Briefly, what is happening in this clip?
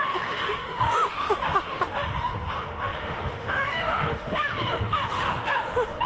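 People laughing and giggling.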